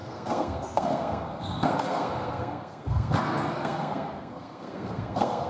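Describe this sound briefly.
A squash57 (racketball) rally: repeated sharp knocks of the ball struck by the rackets and hitting the walls. Shoes squeak in short high chirps on the wooden court floor.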